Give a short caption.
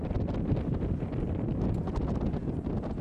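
Strong wind buffeting the microphone aboard a small motorboat on choppy water: a loud, steady rushing rumble.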